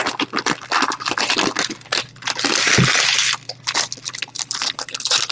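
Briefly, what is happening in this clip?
Foil trading-card pack wrappers crinkling and being torn open in irregular bursts, with a few sharp knocks from cards being handled.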